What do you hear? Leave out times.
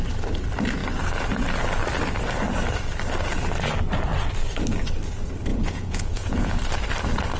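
Hands crushing and squeezing crumbly lumps of reformed gym chalk, a steady dense crunching and crackling as the chunks break apart.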